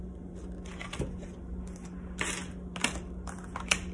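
Tarot cards being shuffled and handled: quiet at first, then a few short papery riffles and flicks in the second half.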